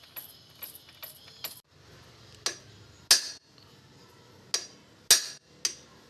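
Hammer striking a steel punch held against a Yamaha Sniper 150's clutch housing, driving out the rivets of the worn clutch damper: six sharp metallic blows in pairs from about two and a half seconds in. A light regular ticking comes before the blows.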